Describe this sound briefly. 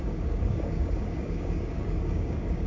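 Double-stack container freight train rolling past, the steady rumble of its well cars' wheels on the rails.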